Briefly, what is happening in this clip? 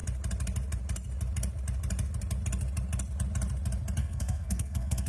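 Harley-Davidson Softail's V-twin engine idling loudly with an uneven, loping beat through the exhaust.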